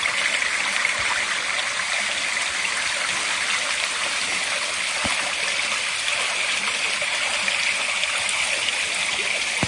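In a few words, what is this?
stream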